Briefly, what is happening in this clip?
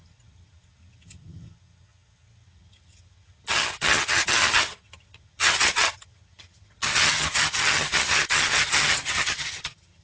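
Plastic Lego bricks clicking and scraping as they are handled and fitted together.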